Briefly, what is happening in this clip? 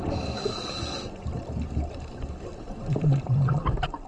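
Scuba diver's regulator breathing underwater.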